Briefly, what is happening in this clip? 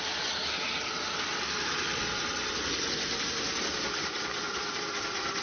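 Electric stand-mounted core drill running under load, its large wet diamond core bit grinding down through asphalt: a steady motor whine over a dense grinding noise.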